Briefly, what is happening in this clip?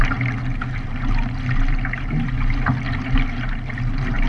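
Water splashing and rushing as a K1 racing kayak is paddled, the paddle blades dipping in and out of the water.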